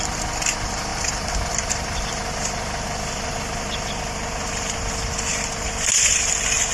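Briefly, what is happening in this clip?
Farm tractor engine running steadily at low revs.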